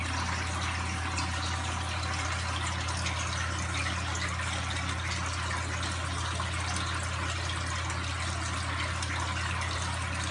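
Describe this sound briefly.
Aquarium equipment running steadily: a low pump hum under a constant trickle and splash of water circulating in the tank.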